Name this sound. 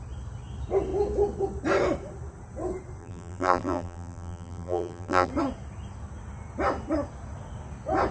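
dog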